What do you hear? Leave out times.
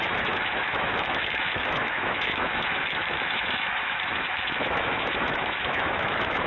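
Wind buffeting the microphone of a camera riding on a road bike in a racing pack, a loud, ragged rush mixed with tyre and road noise.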